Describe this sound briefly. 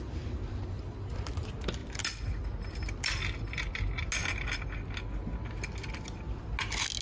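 Small metal hardware clinking as it is handled.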